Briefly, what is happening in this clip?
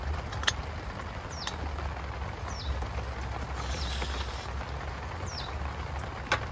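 Steady rain falling.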